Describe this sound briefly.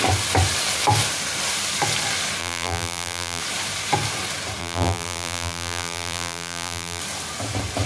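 Spatula stirring a vegetable and paneer filling frying in a nonstick wok.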